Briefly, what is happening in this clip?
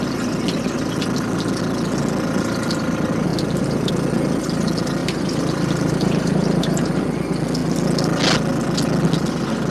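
Fishing boat's engine running steadily under a wash of trickling water, with a few light clicks from handling the tackle.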